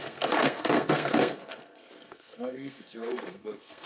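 Corrugated cardboard shipping box being torn open by hand: three short, sharp rips in the first second and a half, followed by a man's quiet voice.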